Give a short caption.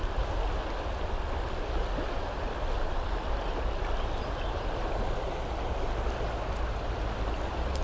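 River water rushing over shallow rapids below a low spillway step: a steady, even rush of moving water.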